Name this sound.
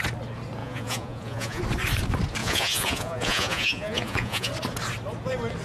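basketball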